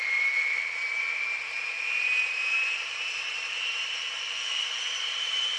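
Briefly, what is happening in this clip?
Sound decoder in an HO scale model gas turbine locomotive playing the turbine start-up through the model's small speakers.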